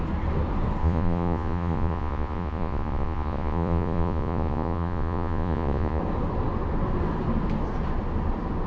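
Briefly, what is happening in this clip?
Steady running noise inside a Badner Bahn (Wiener Lokalbahnen) light-rail car moving along the line: wheels rolling on the rails with a constant rumble and a faint steady hum.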